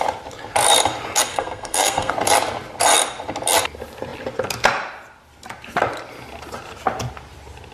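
Socket ratchet clicking in repeated short rasps as the battery hold-down bracket's bolt is backed out, ending in a sharp click about four and a half seconds in. A few lighter knocks follow as the bracket is handled.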